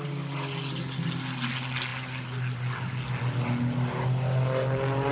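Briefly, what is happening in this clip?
Modified Pitts Special aerobatic biplane's piston engine and propeller running loud.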